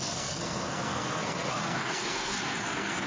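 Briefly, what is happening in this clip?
An oxy-fuel torch is lit with a spark lighter.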